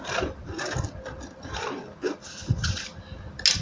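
A pen drawn repeatedly along a ruler on PVC leather bag fabric, marking a straight line: a series of short scratching strokes.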